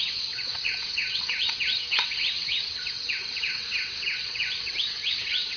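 Jungle dawn chorus: a steady high insect drone with a rapid, even series of short falling chirps, about three or four a second.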